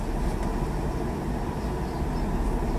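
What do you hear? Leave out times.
Steady low rumble of a train on the line.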